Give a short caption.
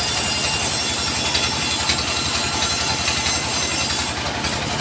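Engine-driven band sawmill running steadily while its blade rips lengthwise through a timber beam, a high hiss of the blade in the wood over the hum of the engine.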